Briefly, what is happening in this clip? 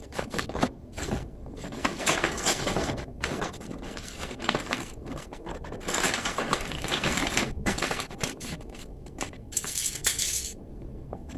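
Stiff, shiny gele head-tie fabric crinkling and rustling as hands fold, pleat and tuck it, in irregular bursts of handling with a few brief pauses.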